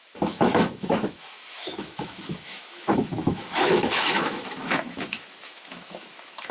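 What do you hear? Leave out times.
Staple gun snapping staples through polyethylene vapor barrier sheeting into wood framing: irregular sharp clacks.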